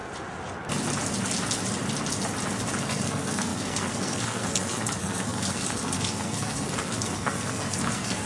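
Steady rain falling on pavement, with a dense patter of small drop ticks. It comes in abruptly about half a second in.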